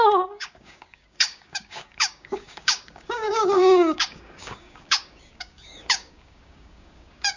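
Rubber squeaky ball squeaking as a dog bites and squeezes it. Two longer, wavering squeals, one at the start and one about three and a half seconds in, come among several short, sharp squeaks.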